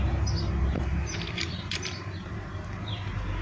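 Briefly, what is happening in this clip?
Small birds chirping repeatedly in the background over a low steady rumble.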